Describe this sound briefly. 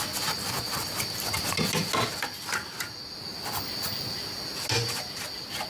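A steady high-pitched tone runs under a scattering of light clicks and taps.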